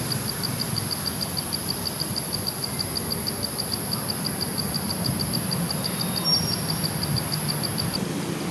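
Insect calling in a fast, even series of high pulses, about five a second, with a thin steady whine above it; both stop about seven and a half seconds in. A brief high chirp comes about six seconds in.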